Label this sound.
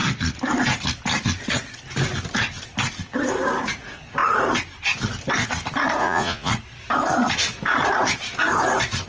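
dog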